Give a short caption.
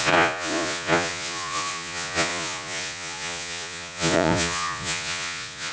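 Aluminium foil crinkling and crackling as it is crumpled by hand and pressed into a metal baking tray, with irregular sharp crackles.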